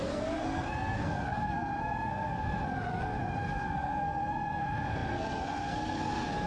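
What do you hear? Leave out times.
FPV freestyle quadcopter's brushless motors whining, picked up by the onboard GoPro with a low rush of wind.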